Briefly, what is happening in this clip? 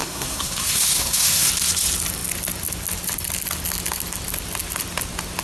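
A rabbit chewing oat hay.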